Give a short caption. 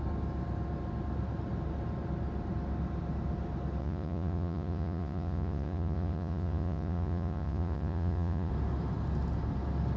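Diesel engine of a passing river motor vessel droning steadily, a low hum with a few steady tones over it, growing slowly louder as the boat approaches.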